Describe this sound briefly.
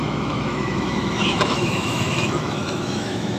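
Diesel engine of a Shantui ME210 excavator running steadily under load while it digs wet mud.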